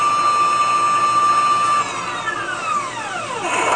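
CNC wire bender's drive motor bending 5/32 piano wire: a steady high whine, then about halfway through the pitch glides down as the motor slows to a stop near the end, and it starts rising again as the machine reverses to back off the bend.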